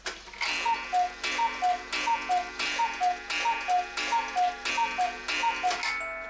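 Black Forest cuckoo clock striking the hour: its cuckoo sounds a falling two-note call over and over, about every two-thirds of a second, each call with a clack of the mechanism.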